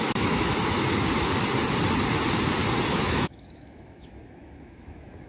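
Water rushing over a broad, rocky waterfall cascade: a loud, steady noise. It cuts off abruptly about three seconds in, leaving a much quieter outdoor background.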